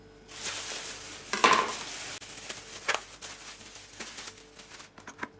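Plastic packaging rustling and crinkling as a whole raw chicken in its bag is picked up and handled, with a sharp knock about one and a half seconds in as a knife is set down on the tabletop, and a few smaller clicks later.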